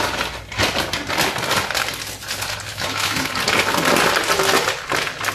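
Packaging being handled and crumpled, a run of dense crinkling and crackling rustles.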